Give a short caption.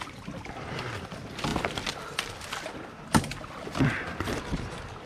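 Water sloshing and splashing around a kayak, with irregular sharp knocks and clatter.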